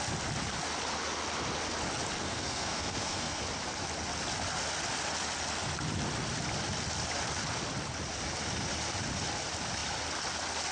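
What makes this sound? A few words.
waves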